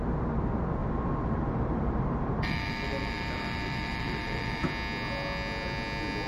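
Platform departure buzzer sounding steadily for about five seconds, starting suddenly about two and a half seconds in: the signal that the Shinkansen's doors are about to close for departure. A steady background hum underlies it.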